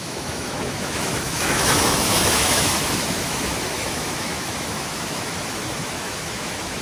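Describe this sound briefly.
Ocean swell surging and washing over a rock ledge, with wind buffeting the microphone in a low rumble.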